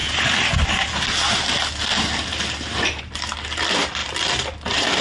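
Bubble wrap and a clear plastic bag crinkling and rustling irregularly as they are handled by hand and a plastic part is unwrapped from them.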